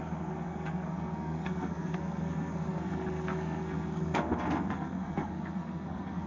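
Tata Hitachi excavator's diesel engine running steadily. About four seconds in, a short burst of clattering knocks, stones and rubble against the steel bucket as it scrapes along the edge of the cut.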